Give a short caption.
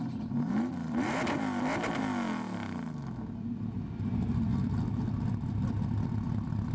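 A Stadium Super Truck's Chevrolet LS7 V8 idling with a steady, pulsing beat.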